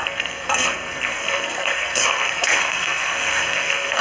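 Sliced onions sizzling steadily in hot mustard oil in a metal kadhai, while a spatula stirs them with several short scrapes and knocks against the pan.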